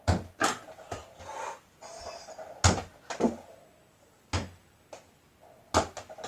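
Irregular knocks and thuds, about a dozen spread unevenly: a mini basketball hitting an over-the-door hoop's backboard, rim and the door, mixed with feet landing on the floor.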